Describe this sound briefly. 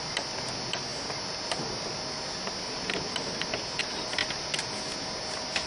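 A run of sharp, irregular clicks and taps, some coming in quick clusters, over a steady hiss with a faint electrical hum.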